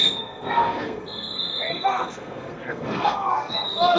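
Whistles blowing three times: a sharp, loud blast at the start, a longer one about one and a half seconds in, and another near the end. Under them, shouting and crowd chatter echo in a large gymnasium.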